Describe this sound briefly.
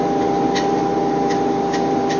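Freshly sharpened single-bevel yanagiba knife paring a continuous thin sheet from a daikon radish (katsuramuki), the edge giving irregular small crisp ticks as it works through the flesh. A steady electrical hum runs under it.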